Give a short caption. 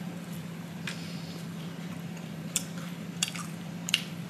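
Close-mic eating sounds: fried chicken being bitten and chewed, with scattered sharp crunches and mouth clicks.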